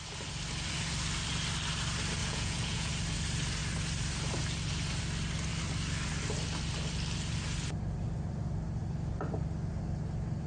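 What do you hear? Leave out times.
Tomatoes and onions sizzling in a wok, with a few clicks of the spatula against the pan.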